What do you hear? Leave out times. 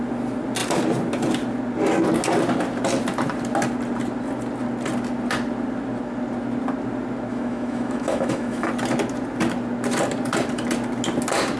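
Plastic clicks, snaps and knocks from the Compaq NX7400 laptop's plastic top case being pried off its clips and lifted away.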